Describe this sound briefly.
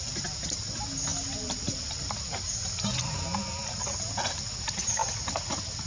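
Outdoor ambience: a steady high-pitched drone over a low hum, with scattered small clicks and a few faint squeaks or calls.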